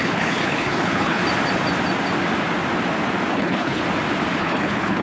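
Storm wind blowing steadily through blossoming cherry-plum trees, a constant rushing noise with no gusts standing out. A short run of five faint, quick high chirps sounds about a second in.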